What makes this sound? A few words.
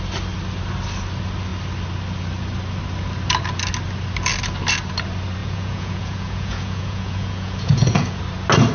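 ratchet wrench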